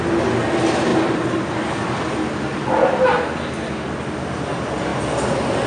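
Loud, steady rumble of a passing vehicle, with a short, sharp louder sound about two and a half seconds in.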